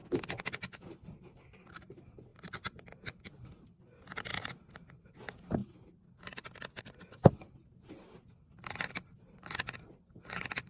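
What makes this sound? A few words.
carving knife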